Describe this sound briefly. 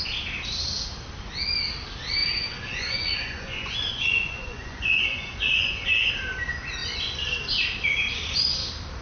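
Birds calling: many short, overlapping chirps and calls, some sliding down in pitch.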